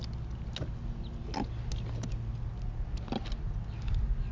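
Jack crevalle grunting in a landing net: a few short, separate croaks over a steady low rumble.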